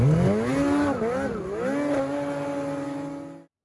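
An engine revving: the pitch sweeps up fast from low, drops and climbs back twice, then holds at a steady high rev before cutting off suddenly near the end.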